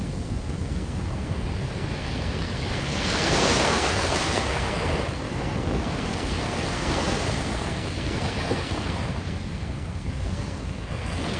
林投金沙灘, Huxi Township - Sound of the waves
In the beach, Sound of the waves
Zoom H2n MS +XY